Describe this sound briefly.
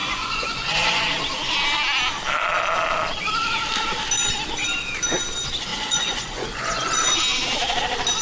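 A herd of goats and sheep bleating, many wavering calls overlapping one another without pause.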